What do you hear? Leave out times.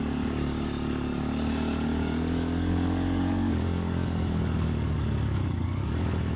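Honda Dax's 150cc single-cylinder four-stroke engine running under way, its revs climbing and dropping back several times with throttle and gear changes.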